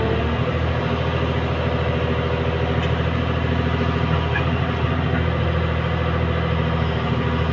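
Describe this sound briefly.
Hyundai Robex 300LC excavator's diesel engine running steadily under load, with a hydraulic whine rising and fading as the boom lifts and swings the loaded bucket.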